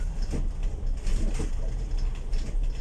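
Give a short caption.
Alexander Dennis Enviro500 MMC double-decker bus running along a wet road, heard from inside the upper deck: a steady diesel engine and drivetrain note with tyre noise.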